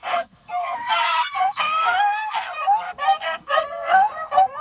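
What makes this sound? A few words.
dog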